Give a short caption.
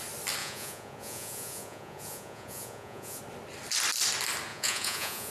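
Paint being applied to a canvas: many short, irregular hissing strokes.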